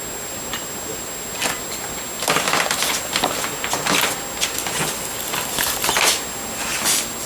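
Irregular rustling and scuffing with a few sharper clicks, starting about one and a half seconds in and dying away near the end.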